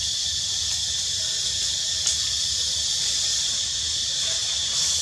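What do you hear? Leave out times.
Steady, high-pitched chorus of insects, unbroken, over a low rumble.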